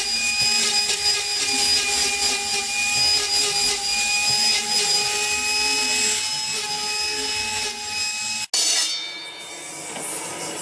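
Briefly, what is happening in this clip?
High-speed electric power tools whining as they cut into hardwood. In the first clip the pitch dips and recovers with the load; later the whine runs steady.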